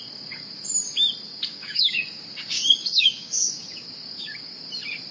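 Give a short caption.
Many birds chirping and calling in short, quick notes over a steady high insect drone, like a backyard nature ambience.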